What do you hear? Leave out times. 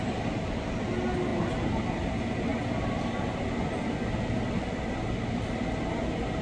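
Steady rumble of a KRL commuter electric train at close range, with a faint, thin, steady whine over it.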